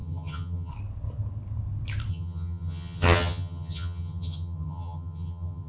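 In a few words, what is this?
chewing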